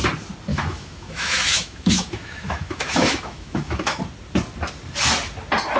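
Things being handled and moved about on a worktable: a string of irregular light knocks and taps, with a few short rustles, in a small room.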